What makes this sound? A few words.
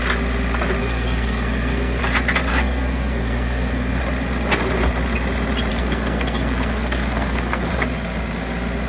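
excavator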